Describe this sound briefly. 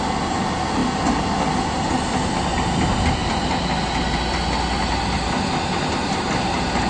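Steady mechanical drone from construction-site machinery, with a held mid-pitched tone running through it.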